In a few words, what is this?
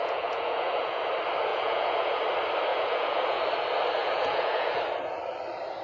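radio static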